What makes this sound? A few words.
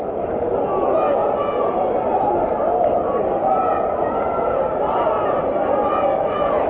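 crowd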